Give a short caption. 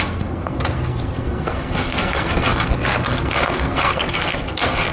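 Fried chicken wings being tossed in a bowl of melted butter and hot sauce.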